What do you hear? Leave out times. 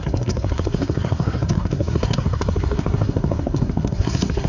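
A small engine running steadily with a rapid, even chug. A few light clicks and clatters sound over it.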